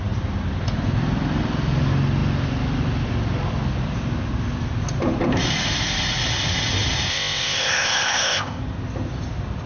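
Electric linear-actuator gate bolt: a click about halfway through, then its small motor whirring steadily for about three seconds as it drives the bolt, stopping abruptly.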